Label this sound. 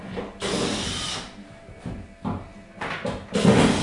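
electric screwdriver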